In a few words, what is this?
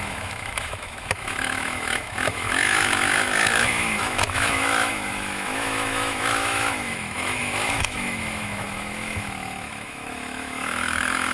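motorcycle engine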